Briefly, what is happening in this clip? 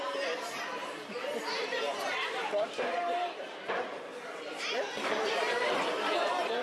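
Indistinct chatter of many diners talking at once in a large, busy restaurant dining room, with no single voice standing out.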